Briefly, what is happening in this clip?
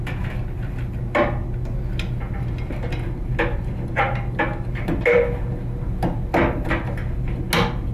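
Irregular plastic clicks and knocks as microwave door interlock switches are handled and snapped into a plastic door latch bracket.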